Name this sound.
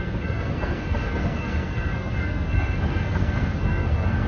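train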